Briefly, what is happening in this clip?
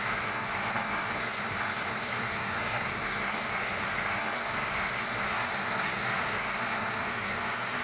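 Airman PDS655 portable diesel screw air compressor running steadily on a test run after an airend service: a loud, even rushing hiss of air over the engine's running.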